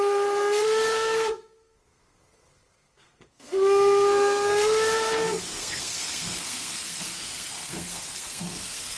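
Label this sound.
steam whistle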